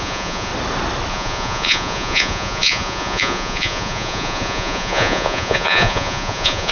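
Antler tool clicking against the edge of a stone arrowhead: five sharp clicks about half a second apart, starting about one and a half seconds in, then a louder single click about five and a half seconds in.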